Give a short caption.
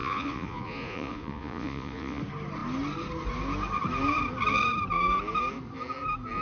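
Red BMW E30 doing burnout donuts.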